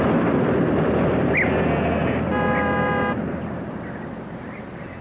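Small mail van driving away, its engine noise fading steadily, with one short horn toot about two seconds in that lasts under a second.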